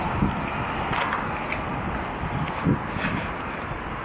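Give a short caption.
Footsteps walking along a wet asphalt path, with irregular soft steps and scrapes over steady outdoor background noise and a few louder low thuds.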